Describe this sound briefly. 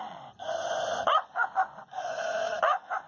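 A dog barking at its own reflection in a mirror.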